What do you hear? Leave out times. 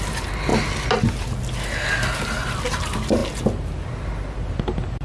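Wooden spatula stirring a thick, oily mixture of shredded cassava and ugba in a stainless steel pot.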